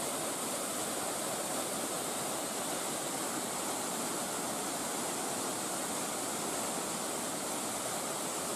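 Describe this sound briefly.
Shirahige Falls, many streams of water spilling down a rock face into a river: a steady rush of falling water.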